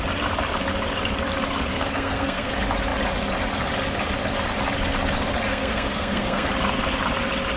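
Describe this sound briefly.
Breaded chicken drumsticks deep-frying in hot oil in a pan: a steady sizzle of bubbling oil.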